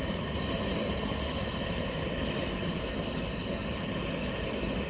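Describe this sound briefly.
Gas torch burning with a steady rushing noise as it melts lead onto a lead-acid battery's terminal post.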